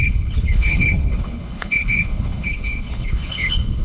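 A bird calling outdoors, short chirps repeated every half second or so, getting higher and quicker near the end, over a low rumble on the microphone.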